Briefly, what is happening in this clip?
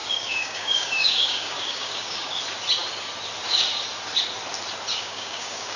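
Birds chirping.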